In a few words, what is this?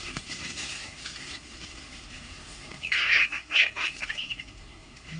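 monkey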